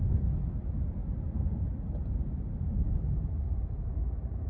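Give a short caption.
Cab interior sound of a 1991 Toyota 4WD pickup being driven.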